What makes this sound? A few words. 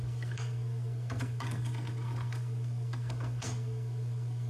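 keyboard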